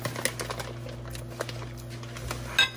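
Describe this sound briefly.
A metal knife scraping and tapping against a bowl while cheese is mixed into mashed baked-potato filling.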